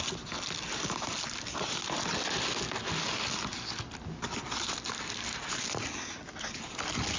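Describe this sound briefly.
Yellow padded paper mailer envelope being torn open and handled: paper tearing and crinkling, with irregular crackles and light handling taps as the contents are pulled out.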